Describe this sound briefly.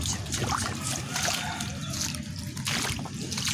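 Rainwater runoff flowing in a shallow sheet over a flooded lane, trickling, with small irregular splashes.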